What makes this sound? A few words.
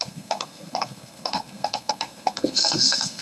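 computer mouse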